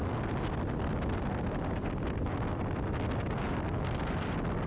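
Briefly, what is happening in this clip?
Wind rushing and buffeting over the microphone on a moving motorcycle, with engine and road noise underneath.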